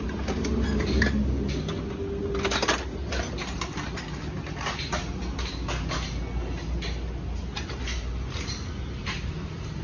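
Low steady rumble of passing road traffic, heavier in the first two seconds, with many scattered sharp clicks and knocks and a loud cluster of them about three seconds in.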